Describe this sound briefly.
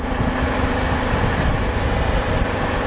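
Yamaha XT 660Z Ténéré's single-cylinder engine running steadily while the motorcycle is ridden, mixed with a steady wind noise over the microphone.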